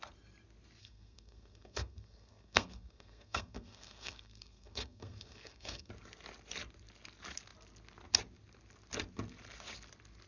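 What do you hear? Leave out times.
Glossy slime with foam beads mixed in being kneaded, pressed and stretched by hand, giving a dense run of irregular wet clicks, pops and crackles.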